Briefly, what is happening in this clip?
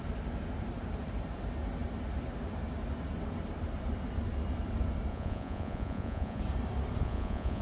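Scania CNG city bus's engine and drivetrain running under way, heard inside the passenger cabin.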